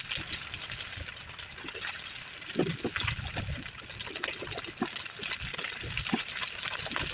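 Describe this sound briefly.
Chopped vegetables, eggplant among them, frying in hot oil in a large wok (kadai): a steady sizzle with scattered scrapes and taps of a metal spatula as they are stirred to brown.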